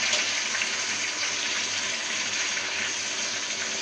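Raw meat pieces sizzling in hot oil among browned fried onions in a cooking pot, a steady frying hiss that slowly eases as the meat cools the oil.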